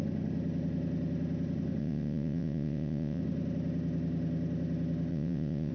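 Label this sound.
car engine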